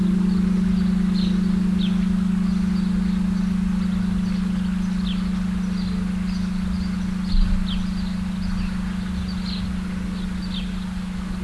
The ambience of the place followed by the bells of the Saint-Maurice d Eschweiler church at 2o clock on a sunday in summer 2011.
Eschweiler, Kirche, Glocken
Die Umgebung des Platzes, gefolgt von den Glocken der St. Mauritius-Kirche in Eschweiler um 2 Uhr an einem Sonntag im Sommer 2011. Die Kirche ist Teil des so genannten Pfarrverbands Kiischpelt.
Eschweiler, église, cloches
L’atmosphère de la place suivi des cloches de l’église Saint-Maurice d’Eschweiler qui sonnent 14h00, un dimanche de l’été 2011.
Project - Klangraum Our - topographic field recordings, sound objects and social ambiences
Eschweiler, Luxembourg, 3 August